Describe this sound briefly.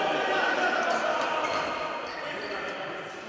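Futsal match in a large sports hall: voices calling out across the court, with occasional thuds of the ball being kicked and bouncing on the hard floor, all echoing in the hall.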